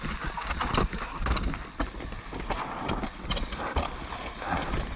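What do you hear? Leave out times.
Mountain bike ridden down a steep, rocky dirt trail: tyres rolling over dirt and rocks, with frequent knocks and rattles from the bike over the bumps. The noise is loud and continuous.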